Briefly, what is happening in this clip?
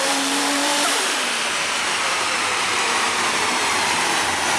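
The turbocharged 4.0-litre straight-six of an FPV F6 ute is run at full throttle on a chassis dyno.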